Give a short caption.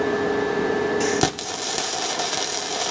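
Electric arc welding of a steel foot plate onto a side stand: two runs of steady crackling hiss.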